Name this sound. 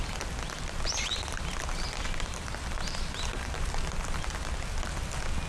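rain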